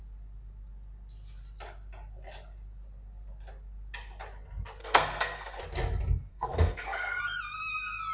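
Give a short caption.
Keys and a metal lever-handle door lock being worked: small clicks.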